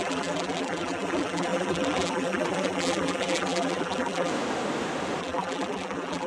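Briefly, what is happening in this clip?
Strong wind and rough sea.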